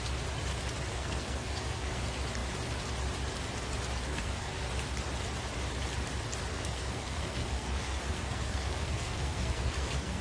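Steady outdoor background noise: a low rumble under an even hiss, with scattered faint ticks and no distinct event.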